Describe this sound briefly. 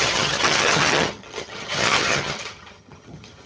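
Thick plastic film wrapped round a mattress crinkling and rustling in irregular bursts as it is handled and pulled at.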